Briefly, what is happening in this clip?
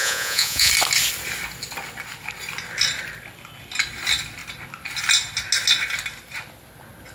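A Border Collie puppy nudging tennis balls about in a metal muffin tin and eating from its cups: scattered light metallic clinks and rattles.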